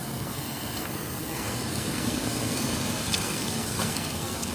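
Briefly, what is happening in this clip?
Open-air urban background noise, steady and fairly quiet.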